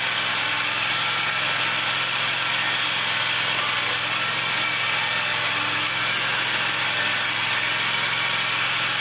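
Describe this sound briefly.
Small engine of a riding lawn mower running steadily while the mower creeps forward with the home-built log hauler.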